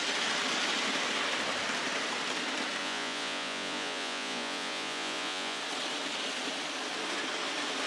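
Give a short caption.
OO gauge model trains running on the layout: a steady rumble and clatter of metal wheels on rail and motors hauling rakes of coaches.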